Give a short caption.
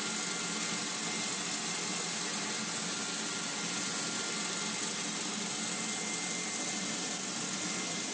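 Vorwerk robot vacuum running as it cleans a rug: a steady hiss of its suction fan, with a thin high whine over it.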